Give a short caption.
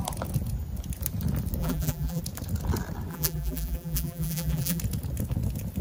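Freshly lit kindling fire crackling faintly: scattered small snaps and pops from burning split wood, over a low steady rumble.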